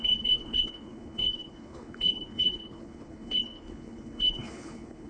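Haas CNC mill control panel beeping as its keys are pressed: about ten short, high beeps at an uneven pace, several in quick succession at first and then spaced out. A steady low machine hum runs underneath.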